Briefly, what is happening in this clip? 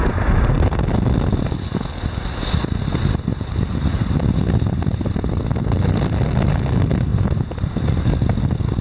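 Wind buffeting a microphone held out of the window of a moving car, mixed with the car's road noise.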